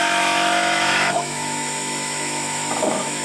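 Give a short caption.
Bench grinder running while a steel turning tool is pressed against its wheel to sharpen it, giving a harsh, steady grinding hiss.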